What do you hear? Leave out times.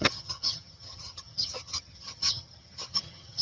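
Large kitchen knife slicing raw beef on a wooden chopping block.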